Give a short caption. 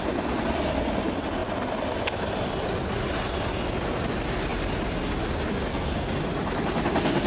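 Freight cars of a passing freight train, autoracks and boxcars, rolling by close at hand: a steady noise of steel wheels running on the rails, swelling briefly a few times.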